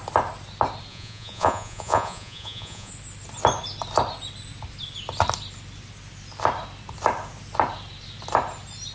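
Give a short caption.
Kitchen knife slicing garlic cloves on a wooden cutting board.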